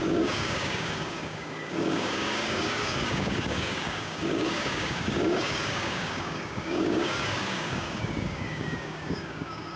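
Nissan VG33E 3.3-litre V6, running with the right bank's valve cover off, revved up and down several times, then settling back to a steady idle about eight and a half seconds in.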